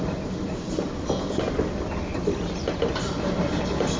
Hermankova ulica, Maribor, Slovenia - fence with vines and wind 1
this stretch of chain link fence was in direct contact with clinging vines that blew in the wind
16 June 2012